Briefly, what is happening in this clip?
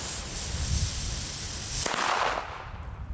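Funke Titanschlag Blau, an F2 firecracker with 3 g net explosive mass.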